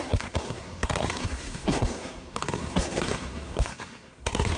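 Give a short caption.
Consumer fireworks going off in rapid succession: a dense run of bangs and crackling bursts, with a few brief lulls.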